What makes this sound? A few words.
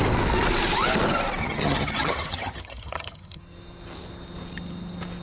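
RC truck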